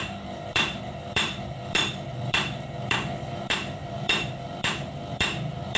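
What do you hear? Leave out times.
A hand hammer forging a red-hot steel blade on an anvil.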